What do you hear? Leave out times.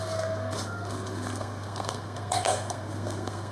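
Leather card wallet being handled.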